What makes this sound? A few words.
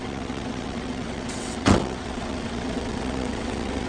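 truck engine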